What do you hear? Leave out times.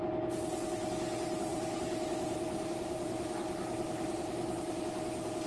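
Steady drone of an air compressor's motor running.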